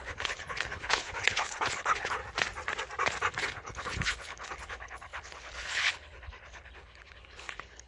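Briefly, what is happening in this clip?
Dog panting close by, a quick run of short breaths repeating steadily.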